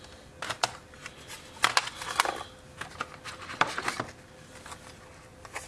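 Scattered light taps, clicks and rustles of hands handling cardboard packaging and a plastic bit case, some clicks coming in quick pairs.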